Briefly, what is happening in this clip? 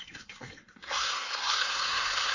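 WLtoys A959 RC buggy's electric motor and drivetrain whirring under throttle in three long runs with short breaks between, the pitch gliding up and down as the throttle changes.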